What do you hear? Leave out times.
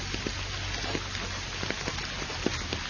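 Steady rain falling into a puddle and onto wet ground, with single drops ticking close by and now and then a louder drip.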